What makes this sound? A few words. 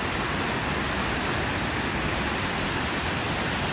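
ocean surf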